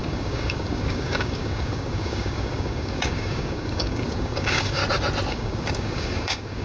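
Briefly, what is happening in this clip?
Knife and fork clinking and scraping against a pan of food while someone eats.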